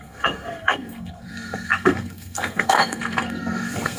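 Fired clay bricks clinking against each other as they are stacked onto a worker's carrying board: several sharp clinks with a short ring. A clear clink like this is what the kiln owner judges the bricks' firing by, and he calls the sound fine.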